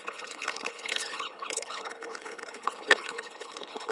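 An Allen key loosening the small screws on an LED street light's metal housing: scattered small metallic clicks and scrapes as the key and screws are worked and the fitting is handled, with one sharper click about three seconds in.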